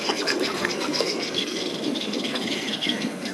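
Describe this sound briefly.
Birds chirping and twittering continuously, over a steady low rush of running water.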